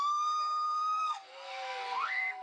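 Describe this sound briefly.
Riders screaming together on a swinging Viking-ship amusement ride.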